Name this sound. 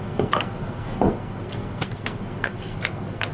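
spray can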